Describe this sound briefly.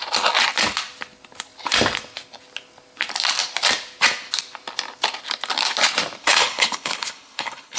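Kitchen handling sounds.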